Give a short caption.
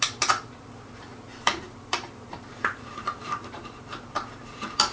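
Metal hand tool clicking and clinking against bolts as wooden table legs are tightened: irregular sharp clicks, some in quick clusters, over a faint steady hum.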